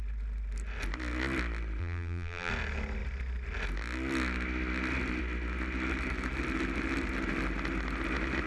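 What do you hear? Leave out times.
Snowmobile engine running at speed, heard from the sled itself with a heavy wind rumble on the microphone.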